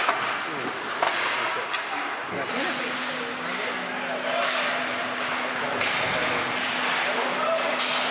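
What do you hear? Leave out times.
Ice hockey game sound in a rink: a few sharp knocks of sticks, puck or boards over a steady hiss of skating and arena noise, with spectators' voices in the background.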